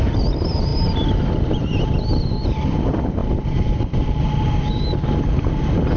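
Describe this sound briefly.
Wind rushing and buffeting on the microphone of a moving vehicle driving along a road, with a steady whine underneath. Short high wavering chirps come through now and then.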